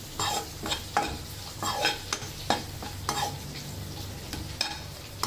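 A steel spoon scraping and stirring squid fry with coriander leaves in a non-stick kadai, in uneven strokes about two a second, some with a short metallic ring. The food sizzles lightly underneath.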